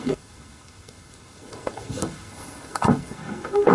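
A second of dead silence, then faint handling sounds and two sharp knocks, the louder one just before the end, as a tabletop block-printing press with a metal frame is opened.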